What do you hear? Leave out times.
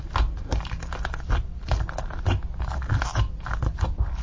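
Fluffy blue slime mixed with foam beads being poked, squeezed and stretched by hand: a steady run of sticky clicks and crackles.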